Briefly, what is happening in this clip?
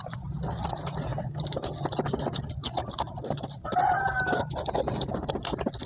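Close-up eating sounds: a man chewing fried fish and rice eaten by hand, with wet mouth clicks and smacks throughout over a steady low hum.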